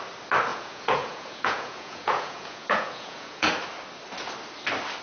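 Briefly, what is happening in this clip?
Footsteps on a hard floor in an empty room.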